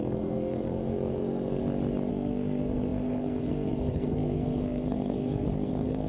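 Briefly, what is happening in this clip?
Kawasaki ER-6 motorcycle's 649 cc parallel-twin engine under way.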